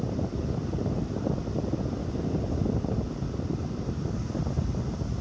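Steady low rumbling noise on the microphone, with its energy packed into the low range and fluctuating constantly, like wind buffeting a mic.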